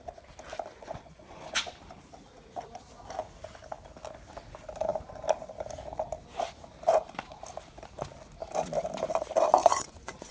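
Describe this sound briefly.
Mudhol hound puppies playing: scuffling, mouthing and chewing at a jute mat and a coconut husk, with many small clicks and short, high puppy play-growls.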